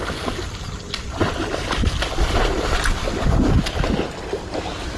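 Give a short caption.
Hooked king salmon splashing and thrashing at the river surface in a series of irregular sharp splashes, over wind buffeting the microphone.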